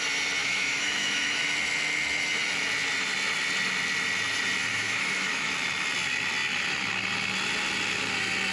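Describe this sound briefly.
Cordless angle grinder cutting through rusted steel anchor bolts at the concrete floor: a steady high whine whose pitch shifts as the disc bears into the metal.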